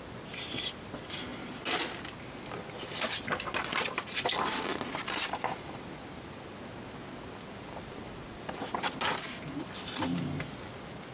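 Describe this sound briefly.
Plastic model-kit parts and paper leaflets being handled.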